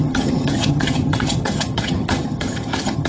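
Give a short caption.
A deck of oracle cards being shuffled in the hands.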